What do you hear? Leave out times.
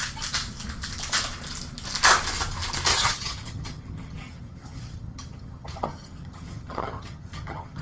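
Trading cards being handled and sorted by hand.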